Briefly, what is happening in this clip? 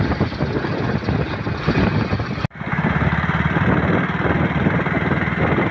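Motor scooter engine running while riding, with wind rushing over the microphone.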